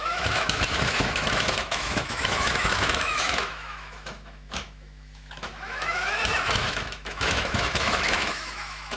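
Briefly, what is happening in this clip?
Toy RC monster truck's electric drive motor and gearbox whining in bursts, rising in pitch each time it speeds up, with knocks as the tyres climb over a corrugated cardboard ramp.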